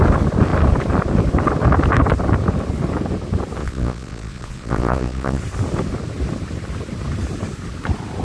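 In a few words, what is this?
wind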